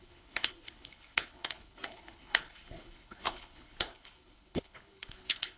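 Plastic back cover of a Samsung Galaxy S2 being pressed onto the phone, its clips snapping into place. About eight sharp clicks come at uneven intervals.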